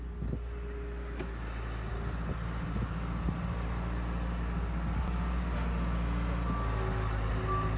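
Skid steer loader's engine running steadily while grading dirt, its pitch shifting now and then and growing louder through the clip, with a few sharp clanks.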